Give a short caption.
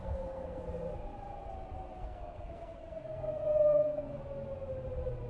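Tokyu 9000 series train's Hitachi GTO-VVVF inverter and traction motors whining under regenerative braking, the tones falling steadily in pitch as the train slows, heard inside the passenger car.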